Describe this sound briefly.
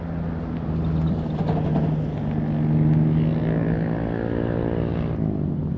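Road traffic: motor vehicles passing close by, their engine hum swelling as each approaches and fading as it goes.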